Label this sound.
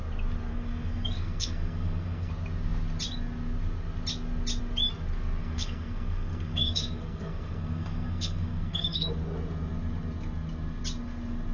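greenfinch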